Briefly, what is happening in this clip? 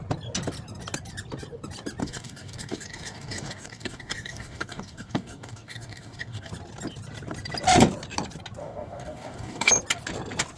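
Hand disassembly of a rusty office chair: a screwdriver clicking and scraping on the steel seat-mechanism screws.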